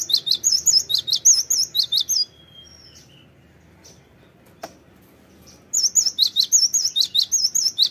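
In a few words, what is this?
tit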